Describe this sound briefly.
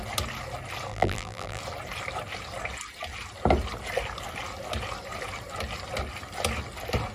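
A silicone-coated whisk stirring a milky mixture in a pot: liquid sloshing with frequent, irregular clicks and taps of the whisk against the pot, over a low steady hum.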